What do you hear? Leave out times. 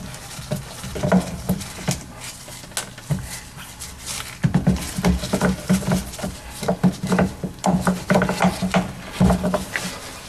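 Irregular small clicks, creaks and knocks of a gloved hand working a white PVC drain fitting loose from an air handler's drain pan, twisting it out.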